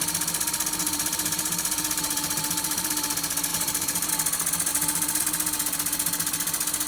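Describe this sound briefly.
PM Research No. 3 model steam engine running steadily on steam and driving a small generator: a rapid, even mechanical beat over a steady hiss and hum.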